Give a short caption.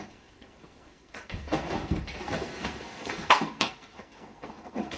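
Large cardboard boxes being handled and set down against a wall.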